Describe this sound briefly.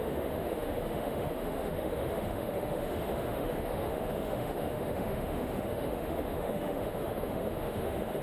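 Steady rush of airflow buffeting the microphone of a camera mounted on a hang glider's wing in flight: a loud, even wind noise that holds unchanged throughout.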